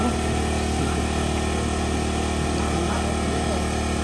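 A steady low hum with faint, distant voices now and then.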